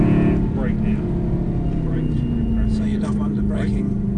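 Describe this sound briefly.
V8 Aston Martin Vantage engine heard from inside the cabin, pulling hard on track. The engine note climbs.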